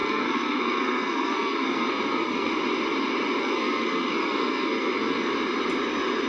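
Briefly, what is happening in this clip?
A car sound system, with a Power Systems A2800 amplifier driving Banda Electra 3k4 4-ohm speakers, plays a steady hiss-like test noise, typical of setting the gains while tuning the system.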